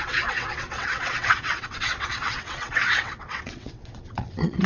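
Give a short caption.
A liquid-glue bottle's nozzle scratching and rubbing across the back of a sheet of patterned cardstock as glue is spread on, with the paper rustling. It goes in several stretches with short breaks in between.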